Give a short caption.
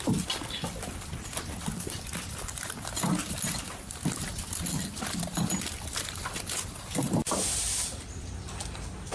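Intermittent knocks and clinks at irregular intervals.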